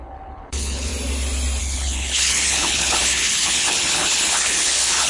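Handheld die grinder with a carving burr starting up about a second in, then cutting into hard driftwood from about two and a half seconds, where it gets louder and hissier, with a scratchy grinding as the burr bites.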